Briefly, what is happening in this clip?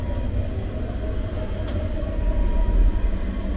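JR Central 313 series electric train running, heard from inside the car.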